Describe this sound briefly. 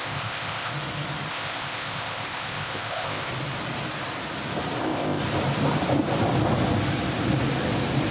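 Thunderstorm downpour: heavy rain pouring steadily.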